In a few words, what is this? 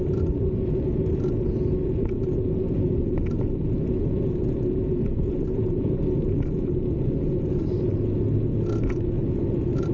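bicycle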